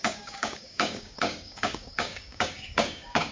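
Hammer driving thick nails into wooden boards: a steady run of sharp strikes, about two and a half a second.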